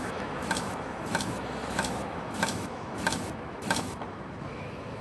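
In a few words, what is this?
clock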